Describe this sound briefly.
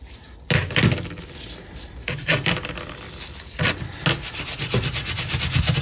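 Gloved hands rubbing and wiping degreased metal derailleur parts: an irregular scratchy scrubbing with many small clicks and scrapes.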